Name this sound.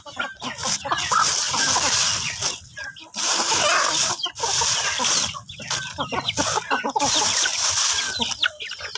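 chicken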